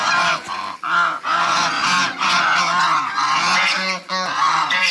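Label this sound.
goose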